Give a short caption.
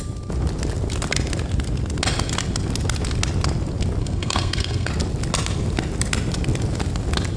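Scattered, irregular crackles and pops over a low steady rumble.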